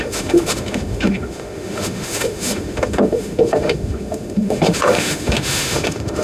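Scattered knocks and taps on a fibreglass boat hull as a freshly landed fish is handled on the deck floor, with one sharp, loud knock about five seconds in.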